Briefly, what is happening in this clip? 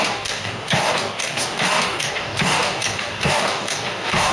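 Vintage National stationary gas engine running, its valve gear and governor clattering in a fast, even rhythm of clicks with a slower repeating beat.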